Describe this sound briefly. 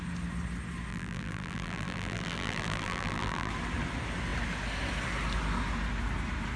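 Roadside traffic noise: a steady low engine hum.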